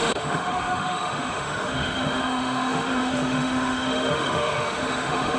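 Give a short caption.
Electric stirrer motor running steadily with a whine, its shaft mixing PVC powder in a plastic bucket.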